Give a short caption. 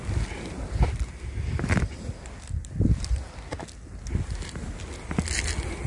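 Snow being pushed and swept off a car with a snow brush: irregular crunching and scraping strokes.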